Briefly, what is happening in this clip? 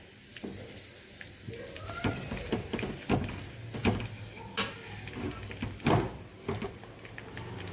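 A slotted metal spatula clinks and scrapes against an aluminium kadai as chopped green capsicum is stir-fried in hot oil. There are scattered sharp knocks.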